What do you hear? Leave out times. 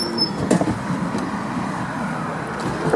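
Motorhome entry door opening, which lets in a steady wash of outdoor background noise, with a couple of sharp knocks from stepping out.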